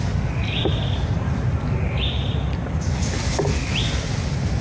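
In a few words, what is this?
bird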